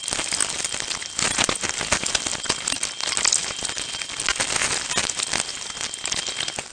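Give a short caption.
Pencil scratching and shading on sketchbook paper: a dense run of small scratches and ticks.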